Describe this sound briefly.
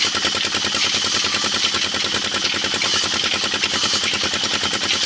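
Old diesel engine running steadily with rapid, even exhaust beats, driving a wood-cutting band saw.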